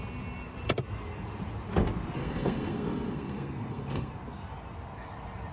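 A click, then the van's side sliding load door thuds and rolls open along its track for about two seconds, ending in a click as it stops.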